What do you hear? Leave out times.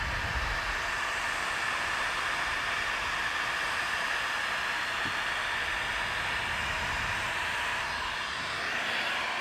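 Porter-Cable electric heat gun running steadily, blowing hot air onto heat-shrink butt connectors on wire splices to shrink and seal them.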